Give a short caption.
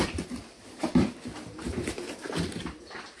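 Rustling and scuffling of a fabric backpack as kittens climb and shift about inside it, in irregular bursts.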